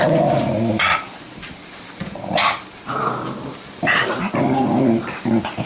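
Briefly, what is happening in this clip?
Two puppies growling at each other in play, long rough growls broken by sharp barks.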